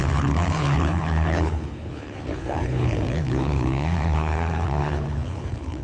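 450cc four-stroke motocross bike engine revving hard under throttle, its pitch rising and falling as the rider powers up a dirt climb and over a jump. It eases about two seconds in, then comes back on.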